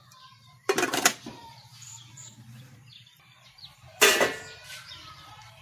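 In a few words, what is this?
pot lid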